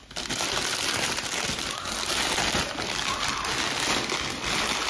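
Gift wrapping paper crinkling and rustling as a present is unwrapped by hand.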